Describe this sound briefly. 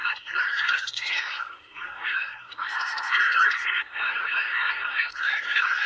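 A flock of birds calling.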